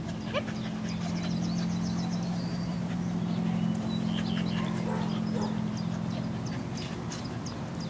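A steady low motor hum, rising a little in the middle and easing off towards the end, with scattered short high chirps and clicks over it.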